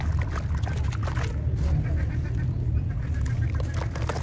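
Wet sand-cement slabs being squeezed and broken apart by hand in a tub of water: squelching, sloshing and many small crackles as the soaked chunks crumble.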